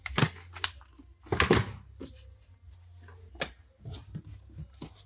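Items being handled in a large cardboard box: a few short rustles and knocks as books and packing material are moved about, the loudest about one and a half seconds in.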